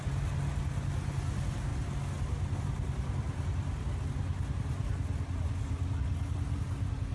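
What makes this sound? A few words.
tractor engine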